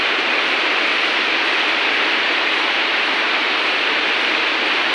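Steady, even hiss with no change in level and no distinct events.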